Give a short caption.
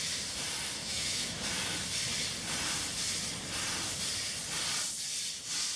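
Narrow-gauge steam locomotive shunting wagons: a loud steam hiss with rhythmic exhaust chuffs as it works.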